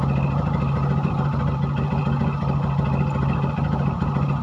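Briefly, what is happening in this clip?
Bored-and-stroked Honda CRF150L single-cylinder four-stroke engine running loud and held at one steady high speed.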